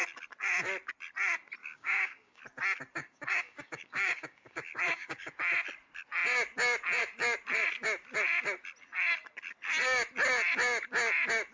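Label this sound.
duck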